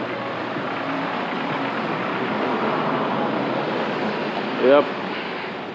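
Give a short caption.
Road traffic on a wet street.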